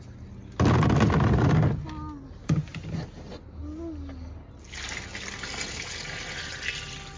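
Green mangoes tipped from a plastic basin into a plastic tub, a loud tumbling clatter about half a second in. Then water poured from a plastic jug splashes steadily over the mangoes in the tub for the last three seconds.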